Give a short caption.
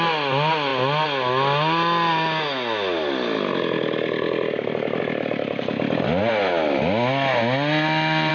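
Stihl petrol chainsaw ripping a log lengthwise, its engine held at high revs under load. Several times the revs drop briefly, with the pitch falling and climbing back, as the throttle is eased and opened again.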